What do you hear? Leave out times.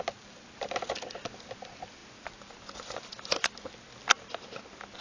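Scattered light clicks and taps at an irregular pace.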